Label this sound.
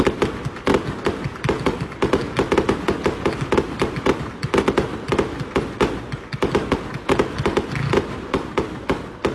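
fireworks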